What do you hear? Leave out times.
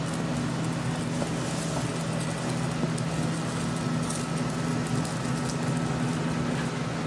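Steady low mechanical hum of a restaurant kitchen's ventilation fan, with an even hiss and a few faint ticks.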